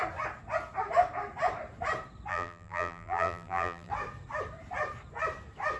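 Belgian Malinois dog panting hard in quick, even breaths, about four a second, while excited during mating.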